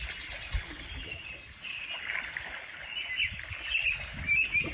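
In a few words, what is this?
bird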